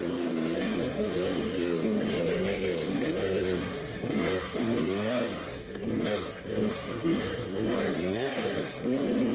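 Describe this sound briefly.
Dirt bike engine running under constant throttle changes.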